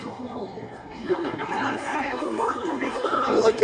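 Indistinct chatter of several voices, no clear words.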